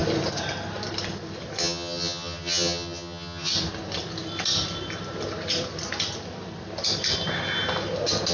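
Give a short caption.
Close-up mouth sounds of eating chicken by hand: wet lip smacks and clicks while chewing and sucking the fingers, about a dozen scattered through.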